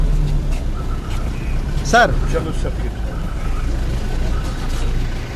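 Car running with a steady low rumble as it moves off, recorded from beside its open rear window; a man calls out once about one and a half seconds in.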